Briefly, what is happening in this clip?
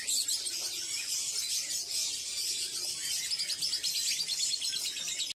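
A chorus of caged songbirds chirping and singing at once.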